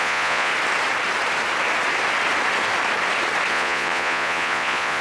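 Large audience applauding: dense, steady clapping that eases off slightly near the end.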